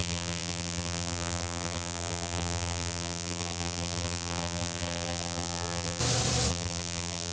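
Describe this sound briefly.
Steady hiss of rainwater leaking through the roof and splashing down, over a low steady hum.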